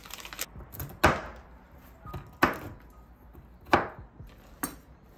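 Mixed nuts rattling out of a pouch onto a wooden board, then four loud cracks about a second apart as the nuts are crushed under the flat of a chef's knife pressed against the board.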